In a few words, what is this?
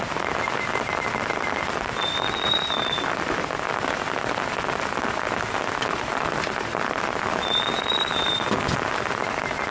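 rain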